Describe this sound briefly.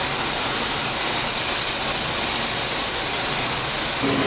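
Steam hissing steadily from Alco Type 70 steam locomotive No. 714 standing under steam, escaping around its running gear and front end.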